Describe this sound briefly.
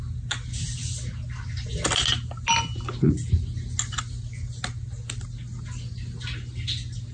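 Parts of a wooden folding guitar stand being handled and fitted together: scattered light clicks and knocks of the wooden legs, screw and tightening knob.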